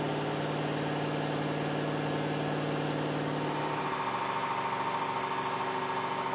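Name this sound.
V8 engine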